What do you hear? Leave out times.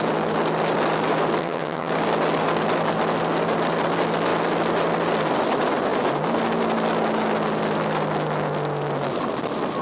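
Engine of a vehicle on a race circuit, revving up through the gears with sharp pitch drops at each shift.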